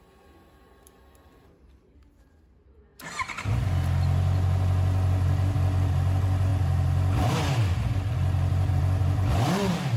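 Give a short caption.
Honda CBR650R inline-four motorcycle engine started after a single click.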